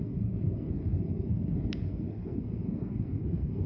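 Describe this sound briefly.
Steady low roar of a jet airliner's engines and rushing air heard inside the passenger cabin on the approach to landing, with the flaps lowered.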